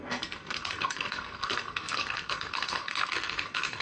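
Metal straw stirring ice cubes in a cup of drink: rapid, irregular clinking and rattling.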